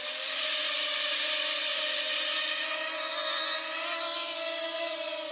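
Quadcopter drone's propellers and motors whining as it lifts off the grass and climbs: a steady buzzing hum with a clear pitch, swelling over the first second.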